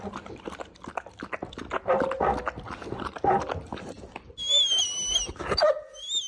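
A dog lapping a milky liquid from a plastic bowl, many quick wet laps. A little past the halfway point it breaks off into a high, wavering whine-like howl with a sharp knock, and a shorter one near the end.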